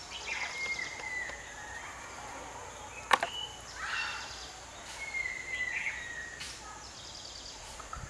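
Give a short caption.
Birds calling.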